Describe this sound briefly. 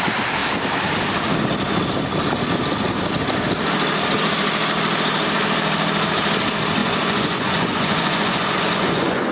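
A sailboat's inboard engine running steadily under wind and water noise.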